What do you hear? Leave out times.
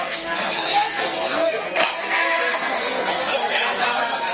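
Several people chattering at once.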